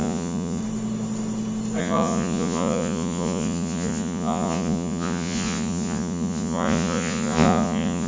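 A steady low hum with faint, indistinct voices in the background, and a single soft knock about seven seconds in.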